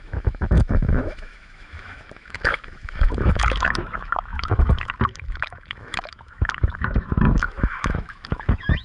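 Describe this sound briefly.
Water sloshing and gurgling against a camera bobbing at the surface, dipping in and out, with irregular splashes and sharp knocks.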